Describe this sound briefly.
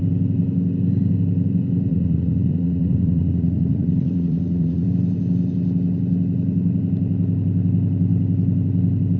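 Electric potter's wheel motor humming steadily while hard, wet clay is centred and coned up by hand on the spinning wheel head.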